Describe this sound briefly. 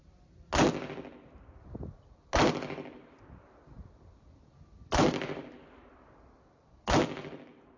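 A Sig Sauer P320 subcompact 9mm pistol fired one shot at a time, about a dozen sharp shots.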